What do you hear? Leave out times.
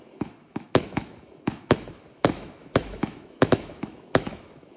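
Funke Yggdrasil 100-shot compound firework cake firing rapidly.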